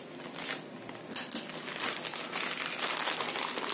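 Plastic courier mailer crinkling as it is handled and pulled open by hand, with a sharp click a little over a second in and busier crinkling in the second half.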